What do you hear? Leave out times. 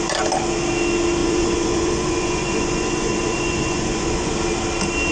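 Steady mechanical hum, like a fan or air conditioner running.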